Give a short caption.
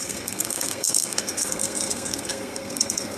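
Dry freeze-dried space-food takoyaki being broken and crumbled by hand, giving irregular crisp crackles and crunches, with crumbs ticking onto a ceramic plate.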